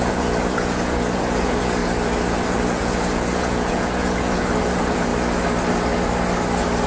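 Aquarium filtration and aeration running: a steady hiss of bubbling, moving water with a steady low hum underneath.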